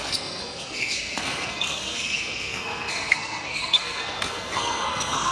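A fast badminton doubles rally: rackets hitting the shuttlecock, with two sharp hits about half a second apart in the middle, while players' court shoes squeak on the floor.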